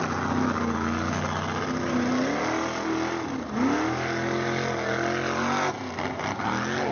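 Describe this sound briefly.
Mud bog truck's big engine revving hard as it plows through a mud pit, its pitch rising and falling with the throttle.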